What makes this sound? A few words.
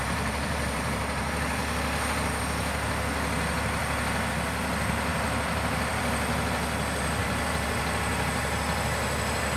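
tractor engine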